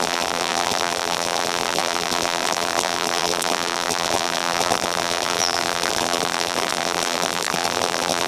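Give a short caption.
Shallow river flowing steadily over stones, a constant rushing of water.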